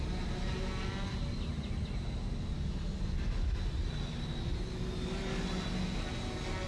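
The NEX NEO quadcopter's 900 kV brushless motors and propellers whine in flight. The whine bends in pitch twice, about one and five seconds in, over a steady low rumble.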